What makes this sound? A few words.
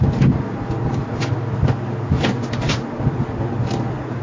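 screwdriver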